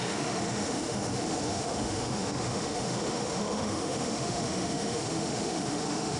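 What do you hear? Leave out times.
CNC wood router running its automatic tool-length measurement: a steady mechanical hum of its motors and drives, holding several even tones, with a few faint short hisses.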